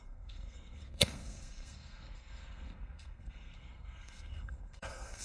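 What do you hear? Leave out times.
Aerial fireworks firing.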